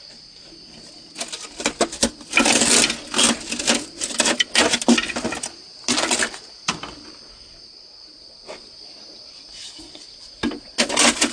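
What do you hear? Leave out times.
A steady, high-pitched insect chorus, broken by clusters of scraping and short knocks from hand work on the brick oven's bricks and mortar, with quieter stretches between the clusters.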